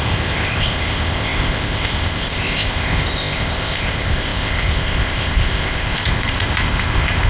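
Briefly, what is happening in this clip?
Scattered small clicks and taps of a screwdriver and small parts being worked on an outboard engine's carburetor area, over a steady low hum. A few sharper clicks stand out.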